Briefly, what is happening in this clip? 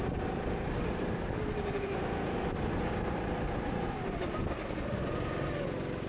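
Go-kart engine heard from on board the kart.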